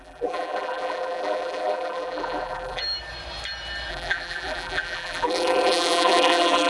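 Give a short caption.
Freight diesel locomotive's air horn sounding.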